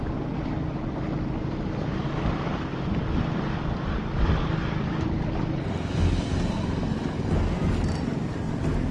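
Wind buffeting the microphone on a small boat at sea, over a steady wash of water and waves.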